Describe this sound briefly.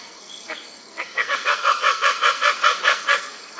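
Little chachalacas calling in a loud, rhythmic chorus.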